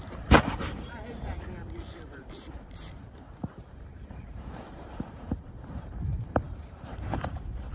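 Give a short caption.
A hooked rainbow trout splashing and thrashing at the water's surface while a spinning reel is cranked to bring it in, with a couple of sharp knocks from handling the rod.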